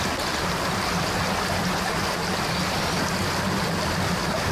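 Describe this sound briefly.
Stream water running steadily, with two short soft knocks along the way.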